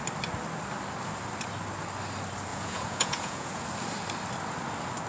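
Scattered light clicks and taps of a metal foot peg and its mounting hardware being handled and tried against the moped's frame, over a steady background hiss; the sharpest click comes about three seconds in.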